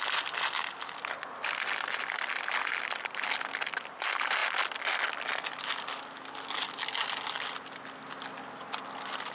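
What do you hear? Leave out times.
Plastic noodle packet crinkling and rustling as it is handled.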